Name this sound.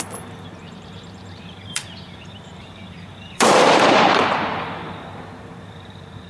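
rifle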